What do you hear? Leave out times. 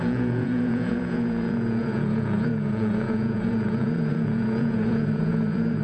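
Quadcopter's brushless outrunner motors and propellers running steadily in flight, heard close up from the frame as several close-pitched tones.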